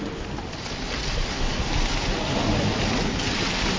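A crowd applauding: dense, steady clapping that swells slightly after about a second.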